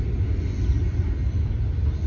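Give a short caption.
A golf driver striking a ball off a tee.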